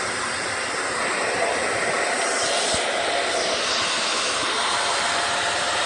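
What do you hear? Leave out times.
Handheld electric hair dryer blowing steadily while drying a dog's coat.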